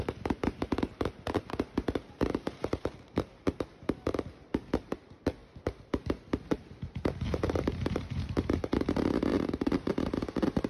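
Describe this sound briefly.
Fireworks finale.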